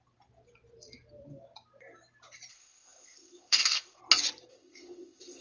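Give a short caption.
Metal spoon clinking against a ceramic plate during eating.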